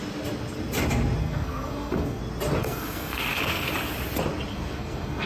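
Bottle-cap injection moulding machine cycling over a steady hum: the 64-cavity mould opens with a loud clunk about half a second in, followed by several knocks and a short hiss as the caps are ejected.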